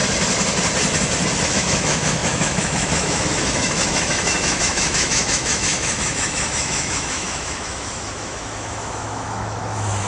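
Freight cars rolling past, their steel wheels clacking rhythmically over the rail joints, with the clacking fading as the end of the train goes by. A steady low hum swells near the end.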